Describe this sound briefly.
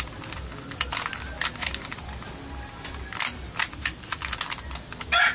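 Rubik's cube layers clicking and clattering as they are turned by hand, in quick irregular runs.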